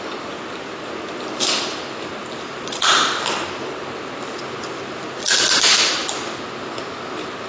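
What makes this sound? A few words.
cracker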